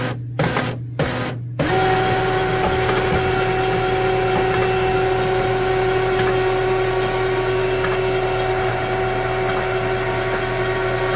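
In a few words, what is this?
laser printer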